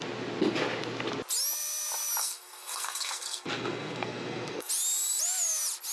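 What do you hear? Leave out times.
Cordless drill driving screws into a plastic battery box lid, run in about four short bursts. Each burst's whine rises as the motor spins up and drops as it stops, with handling noise in between.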